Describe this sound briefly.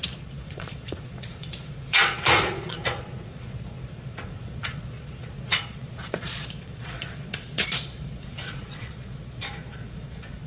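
Metal hand tools and bicycle hardware clinking and clacking as they are handled, in scattered single knocks and short clusters.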